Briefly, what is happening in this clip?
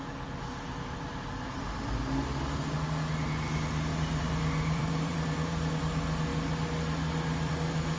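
Diesel locomotive engine ticking over with a deep, steady note.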